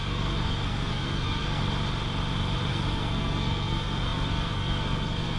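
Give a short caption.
2008 Harley-Davidson Sportster 883L's air-cooled 883 cc V-twin engine running steadily at cruising speed on the road.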